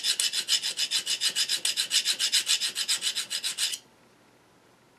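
A flat hand file rasps in quick, even back-and-forth strokes across the steel teeth of a pen-turning barrel trimmer cutter, sharpening its dull cutting edges. The filing stops abruptly about four seconds in.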